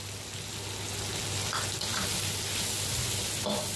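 Beef chunks, capsicum and onion sizzling in ghee in a karahi while a metal spatula stirs and scrapes through them. A few light clicks, then one sharp knock of the spatula against the pan near the end.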